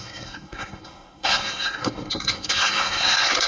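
Broken biscuits tipped from a glass bowl into a pot of chocolate sauce, clattering and rubbing, with the bowl knocking on the pot. It starts about a second in and grows louder toward the end.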